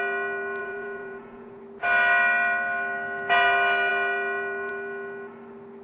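A church bell tolling: three strokes, the first as it starts, then about two and a half seconds later and again a second and a half after that, each ringing on and fading slowly. The ringing cuts off suddenly near the end.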